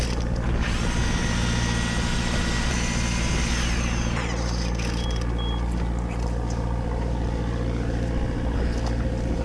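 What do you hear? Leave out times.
Fishing boat's engine running with a steady low hum.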